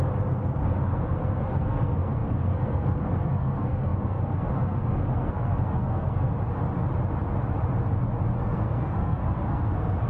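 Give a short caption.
Steady engine and tyre noise inside a moving car driving through a road tunnel.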